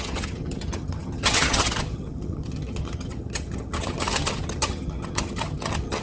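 Wax paper crinkling in the hand while a plastic spatula scrapes and taps, spreading soft batter: irregular small clicks and rustles, with a louder rustle about one and a half seconds in.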